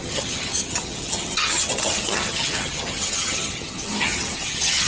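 Stainless steel pots and utensils clinking and rattling a few times as they are carried.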